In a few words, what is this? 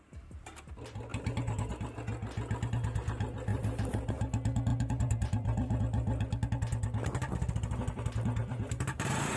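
motorcycle engine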